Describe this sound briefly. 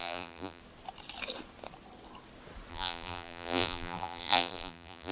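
Close-miked chewing of battered, sauce-coated Korean sweet and sour pork (tangsuyuk): irregular crunches of the fried coating.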